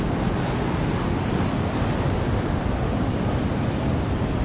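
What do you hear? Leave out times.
Rough sea surf breaking and washing over a rocky shore: a steady, unbroken rush of waves.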